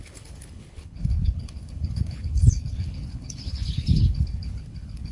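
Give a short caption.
A wood and palm-frond campfire crackling in faint ticks.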